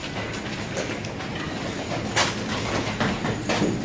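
A steady mechanical hum over a rushing rumble, with a few faint knocks and scuffs.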